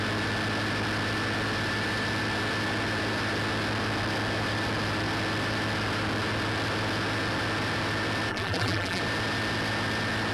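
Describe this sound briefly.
Sanger boat's inboard engine running loud and steady under way, with a rush of wind and water and a steady high whine over it.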